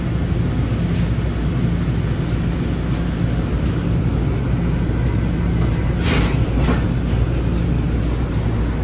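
Inside an NJ Transit multilevel rail coach in motion: the steady low rumble and hum of the moving train, with two brief, sharper clatters about five and a half and six and a half seconds in.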